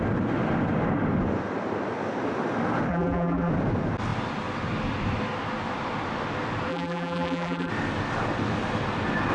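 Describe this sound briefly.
Twin jet engines of an Airbus A330 at takeoff thrust.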